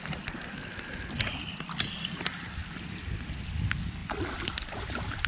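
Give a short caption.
A hooked catfish splashing and thrashing at the surface close to the bank, over a steady low rumble of wind on the microphone, with scattered sharp clicks.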